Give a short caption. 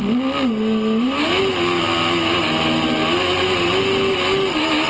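Fiat 600 prototype race car's engine, heard from inside the cabin.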